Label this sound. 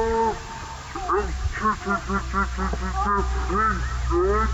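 dog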